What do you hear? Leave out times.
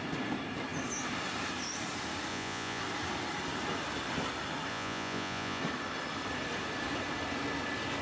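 A long train of Belgian SNCB passenger coaches rolling slowly past: a steady rumble and rattle of wheels on rails.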